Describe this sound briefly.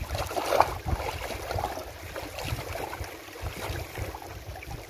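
Small waves lapping and splashing against a rocky lake shore, with wind rumbling on the microphone.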